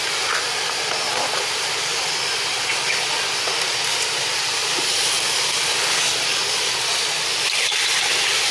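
Steady outdoor ambience, a constant high hiss with a few faint clicks; about seven and a half seconds in, a louder rustle close by, lasting about a second.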